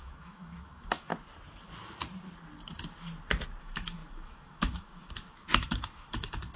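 Typing on a laptop keyboard: irregular single keystrokes, then a quicker run of keys in the last second or so.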